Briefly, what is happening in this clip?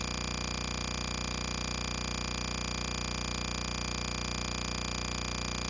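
A steady, unchanging mechanical whirr with a fast, even rattle, at a constant level throughout.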